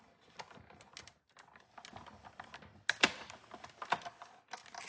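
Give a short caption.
A manual die-cutting machine and its plastic cutting plates and metal egg die being worked and handled.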